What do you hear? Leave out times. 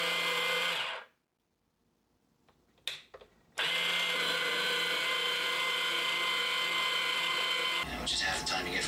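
Electric apple peeler's small motor running with a steady whine as it turns an apple against the peeling blade.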